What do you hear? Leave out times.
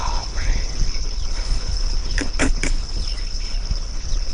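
Wetland ambience.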